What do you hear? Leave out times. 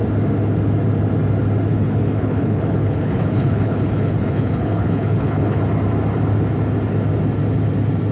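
Steady airliner cabin noise in flight after take-off: jet engines and airflow with a strong low hum, heard from inside the cabin by the window.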